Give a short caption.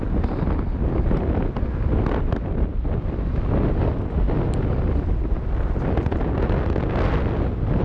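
Wind buffeting a helmet-mounted action camera's microphone on a fast mountain-bike descent, a loud steady rumble, broken by frequent knocks and rattles of the bike and tyres over rough dirt.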